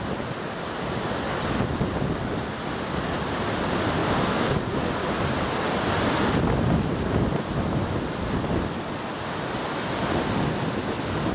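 Waterfall cascading over rock tiers into its plunge pool: a steady, continuous rushing roar, briefly louder and hissier a little before midway.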